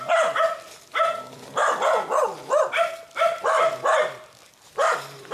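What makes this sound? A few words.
dog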